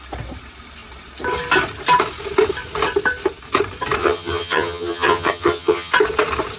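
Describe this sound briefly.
A wooden spoon stirring in an aluminium cooking pot.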